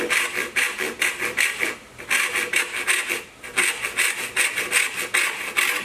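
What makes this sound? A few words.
hand saw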